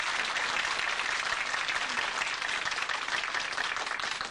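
A large audience applauding, many hands clapping at once; the applause dies away near the end.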